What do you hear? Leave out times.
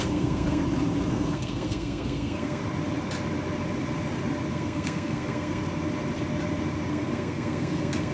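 Steady low mechanical rumble with a faint steady hum, the kind of engine and traffic noise heard by a roadside stall. A few sharp metallic clicks are scattered through it.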